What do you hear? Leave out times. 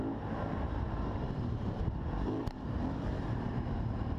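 Motocross dirt bike engine heard from on board, revving up and falling back over and over as the rider accelerates, shifts and brakes around a dirt track.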